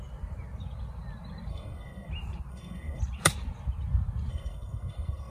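Wind rumbling on the microphone, with faint bird calls, and one sharp crack about three and a half seconds in: a golf club striking a ball.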